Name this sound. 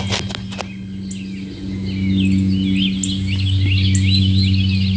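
model airplane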